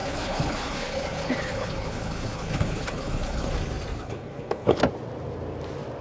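A car's low, steady engine rumble that stops about three and a half seconds in, followed by a cluster of sharp clicks about four and a half seconds in.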